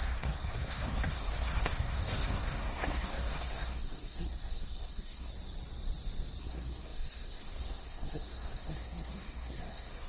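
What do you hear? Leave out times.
Bell crickets (suzumushi) singing, a steady high ringing chorus with no break.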